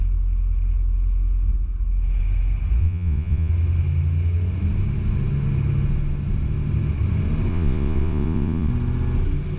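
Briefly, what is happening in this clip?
Ford Power Stroke V8 turbo-diesel pickup engine running loudly at the drag-strip start line.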